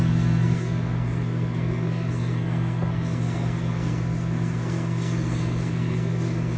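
Microwave oven running with a steady low electrical hum; the hum drops in level about half a second in and carries on more quietly.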